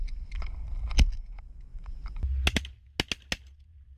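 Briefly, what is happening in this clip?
Canada geese honking, with wind rumbling on the microphone.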